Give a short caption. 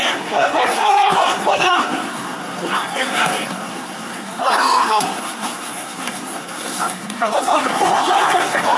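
Indistinct voices chattering and calling out.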